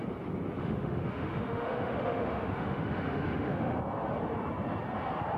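Twin-engine Russian fighter jet's engines, heard from the ground as the jet hangs nose-up in a near-vertical bell (tail-slide) manoeuvre: a steady rushing rumble that grows a little louder and higher from about two seconds in.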